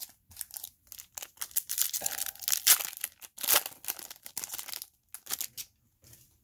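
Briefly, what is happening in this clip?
Dry rustling and scraping of glossy trading cards being handled and set down on a pile.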